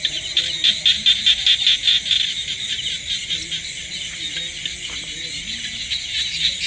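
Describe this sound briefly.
A chorus of insects.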